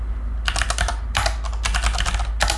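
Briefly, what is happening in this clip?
Typing on a computer keyboard: runs of rapid key clicks broken by short pauses, over a steady low hum.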